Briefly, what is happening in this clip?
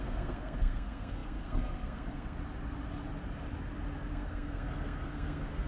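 Road traffic.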